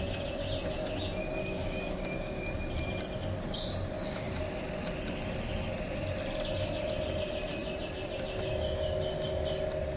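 LGB garden-scale model train running on outdoor track: a steady motor hum with a quick, even series of clicks as the wheels pass over the rail joints. A bird chirps briefly about three and a half seconds in.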